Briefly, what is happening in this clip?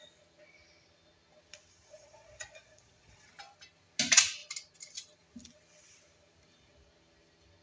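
A bowl of eggs set down inside a microwave oven: light handling clicks and knocks.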